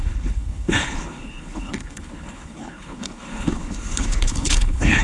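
Water splashing and knocking as a hooked fish is drawn into a landing net, with sharp splashes about half a second in and again near the end, over a steady low rumble.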